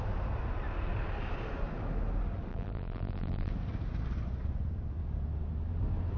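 Car driving along a road: a steady low engine and road rumble with tyre hiss above it, the hiss easing off about four seconds in.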